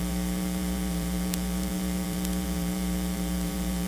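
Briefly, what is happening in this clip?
Steady electrical mains hum: a low buzz with a string of higher overtones over a faint hiss, unchanging throughout, with no programme sound.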